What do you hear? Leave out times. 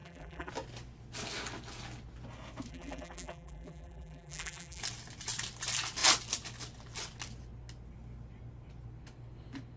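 Cardboard hobby box and foil-wrapped packs of 2019 Topps Chrome Jumbo baseball cards being torn open and crinkled by hand.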